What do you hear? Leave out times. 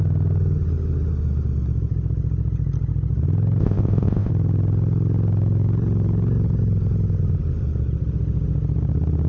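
Yamaha MT-07's 689 cc parallel-twin engine running at low, changing revs while riding in slow traffic.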